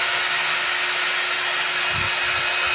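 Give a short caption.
Corded electric drill boring into a wall overhead.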